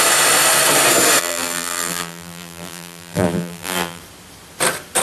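Ryobi cordless drill/driver running steadily with a thin high motor whine as it drives a screw into a pine block, stopping abruptly about two seconds in. A few short knocks follow as the drill is set down on the workbench.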